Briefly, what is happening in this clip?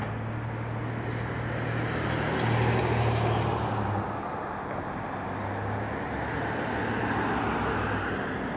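Road traffic: cars driving past on the street, three passes swelling and fading in turn over a steady traffic hum.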